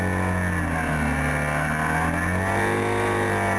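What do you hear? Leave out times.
Hovercraft engine running at speed.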